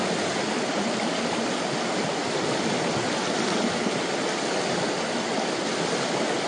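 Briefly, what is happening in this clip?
Steady rush of water flowing in a stream.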